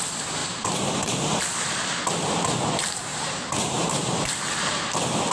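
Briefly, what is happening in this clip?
Tinikling poles knocked against a wooden gym floor and clapped together by several groups at once, making a fast, dense, overlapping run of sharp knocks.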